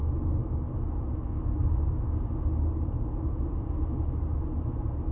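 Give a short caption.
Steady low rumble of a car's tyres and engine at highway speed, heard from inside the cabin.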